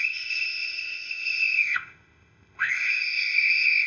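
Toddler girl screaming in fright at a toad held out toward her: two long, very high-pitched screams, the first over about the first two seconds, the second starting a little under three seconds in.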